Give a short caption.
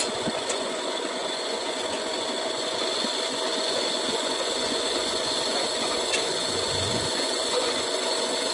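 Metal lathe running, with a carbide tool taking a finishing cut on a spinning final-drive part.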